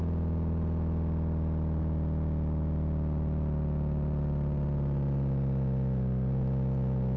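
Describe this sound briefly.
Subaru Impreza STI's turbocharged flat-four boxer engine running through an A.R.T. titanium cat-back exhaust, heard right at the tailpipes. It holds a steady drone at an even engine speed.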